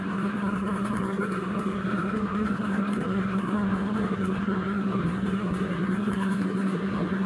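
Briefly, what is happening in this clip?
Sound-chip recording of the DP1 Deltic's Napier Deltic diesel engines, played through the small speaker in a Bachmann OO gauge DP1 model locomotive as it runs slowly away. The engine drone is steady and pitched.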